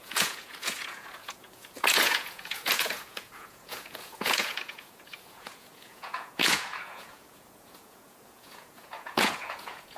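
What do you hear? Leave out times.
Wood cracking and knocking: about eight sharp, irregularly spaced strikes or snaps.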